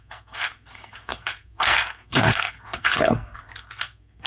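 Small plastic shank buttons and metal charms clicking and rattling against each other and the plastic walls of a divided storage box as a hand rummages through one compartment, in irregular bursts, the loudest about two seconds in.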